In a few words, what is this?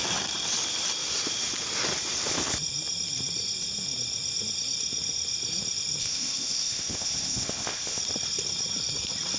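insects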